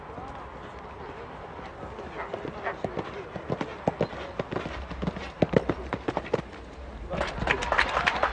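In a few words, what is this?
horse hooves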